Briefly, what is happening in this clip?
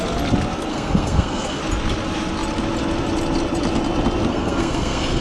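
Golf cart driving over grass.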